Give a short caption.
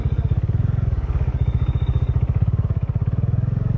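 Motorcycle engine running on the move, a steady low rumble that swells and dips.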